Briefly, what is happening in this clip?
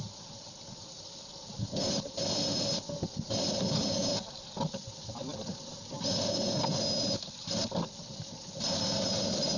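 Drain-cleaning machine working a red line down a clogged kitchen sink drain.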